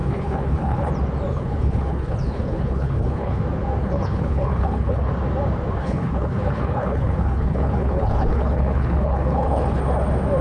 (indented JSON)
{
  "date": "2011-07-21 03:50:00",
  "description": "Pajaros, moto y avion publicitario, Tucuman, Argentina, WLD",
  "latitude": "-26.83",
  "longitude": "-65.24",
  "altitude": "442",
  "timezone": "America/Argentina/Tucuman"
}